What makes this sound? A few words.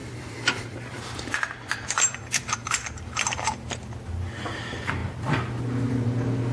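hand tools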